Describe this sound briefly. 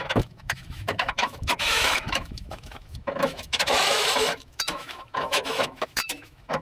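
A cordless drill with a socket runs in several short bursts as it backs out the skid plate's bolts, with clicks and metal clatter in between.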